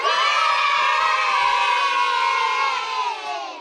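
A crowd of voices cheering in one long, sustained shout, fading out near the end.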